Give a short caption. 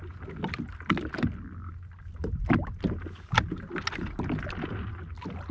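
Small slaps and knocks of calm water against a jet ski's hull.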